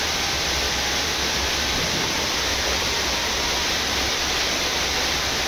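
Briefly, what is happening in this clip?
Steady flight-deck noise of a Boeing 787-9 on the ground after landing.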